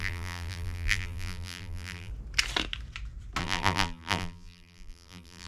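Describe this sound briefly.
Plastic toy guns and parts clicking and clattering as they are handled and rummaged in a cardboard box: a string of sharp knocks and clicks, uneven in timing.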